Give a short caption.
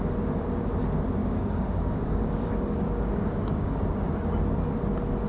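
Steady low rumbling background noise with a faint, intermittent hum.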